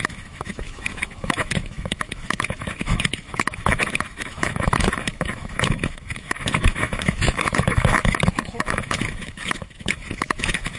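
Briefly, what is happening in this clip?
Trek Cobia mountain bike descending a rough dirt trail at speed: constant rattling and knocking of the bike over bumps and roots, with the tyres on dirt and gravel and wind rushing over the microphone.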